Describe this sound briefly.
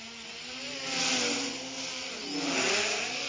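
Y6 multirotor (DJI F550 frame, six brushless motors on 10-inch propellers) in acrobatic flight. The motors and props whine and buzz, their pitch rising and falling continually as the throttle is worked.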